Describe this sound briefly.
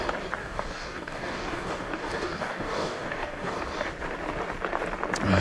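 Studded fat-bike tires rolling and crunching over a snow-covered trail: a steady noisy rumble.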